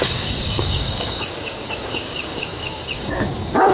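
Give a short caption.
A dog barking in irregular bursts of quick barks.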